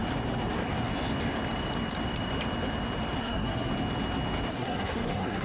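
Steady hum of electric trains standing at a station platform, with a thin high whine held throughout and a few faint clicks about two seconds in.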